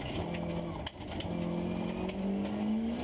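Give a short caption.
Volvo 240 Group H rally car's engine heard from inside the cabin at full stage pace, its pitch climbing and dropping back again and again as it is driven hard through the gears. Gravel rattles against the underside throughout.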